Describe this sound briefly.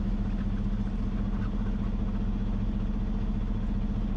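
Diesel engine of a Peterbilt 389 semi truck idling steadily, an even low drone heard from inside the cab.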